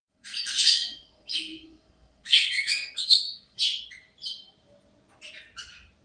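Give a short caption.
Lovebird chirping and chattering in quick runs of sharp, high chirps, in several clusters separated by short pauses.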